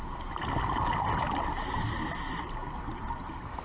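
Underwater sound around a diver at a ship's propeller: a low rumble with bubbling and gurgling, loudest about a second in and slowly fading.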